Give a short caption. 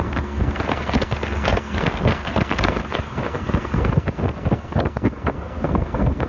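Wind buffeting the phone's microphone as a small fishing boat runs across open water, with a steady low hum of the boat's motor underneath.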